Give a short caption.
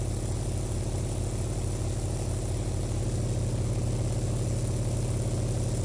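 Propeller engine of a Yak-52-type plane idling steadily on the ground while its smoke system runs.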